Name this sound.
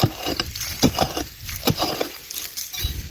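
digging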